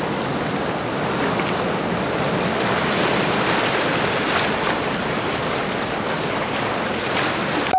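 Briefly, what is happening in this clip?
Rushing water of a boat's wake and wind noise on the microphone, with the low drone of triple Mercury 600 V12 Verado outboards as the boat runs past.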